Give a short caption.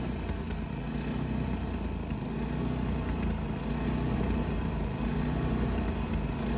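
Two walk-behind gas snowblowers running steadily, augering and throwing snow.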